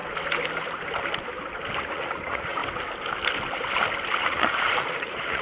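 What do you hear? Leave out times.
Water splashing and lapping against a moving kayak's hull in choppy water, with small splashes throughout.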